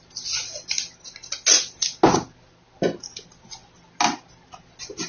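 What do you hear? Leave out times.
Blue painter's tape being pulled and torn into short strips by hand and pressed onto a clock's glass face: a run of short ripping sounds, irregularly spaced, with pauses between.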